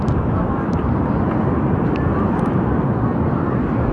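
Steady wind rushing over the microphone, an even low roar.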